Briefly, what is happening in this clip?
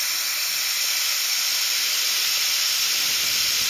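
CNC milling machine finish-milling a pocket in a metal block.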